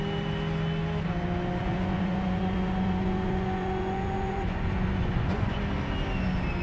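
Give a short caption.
Porsche 997 GT3 Cup race car's flat-six engine heard from inside the cockpit, pulling hard up through the gears: the pitch climbs in each gear and drops back at each upshift.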